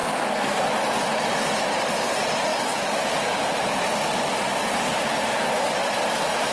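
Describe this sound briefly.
Freight train of open gondola wagons rolling past at close range, wheels running on the rails.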